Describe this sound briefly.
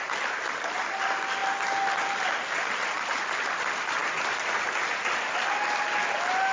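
Audience applauding, a dense, steady clapping of many hands that keeps going for about half a minute.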